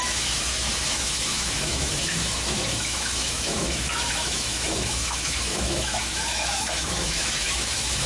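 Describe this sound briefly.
Kitchen tap running steadily over a pot of cooked buckwheat noodles as they are rinsed in cold water.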